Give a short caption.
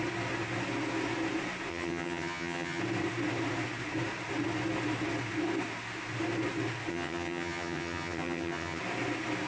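Steady hum of a small electric motor running, with a slightly wavering drone.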